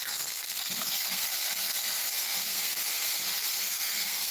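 Tempering of whole spices, slit green chillies and fresh curry leaves sizzling in hot ghee in a kadhai: a steady, loud hiss that swells in the first second as the leaves hit the fat, while a wooden spatula stirs them.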